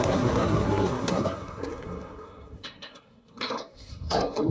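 Swaraj 843 XM diesel tractor running with its rotavator churning soil, loud at first and dying away after about a second and a half. Near the end come a few short, loud calls.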